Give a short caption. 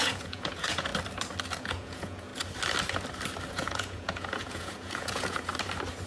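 Brown paper carry-out bag rustling and crinkling in quick, irregular crackles as it is unrolled, opened and handled.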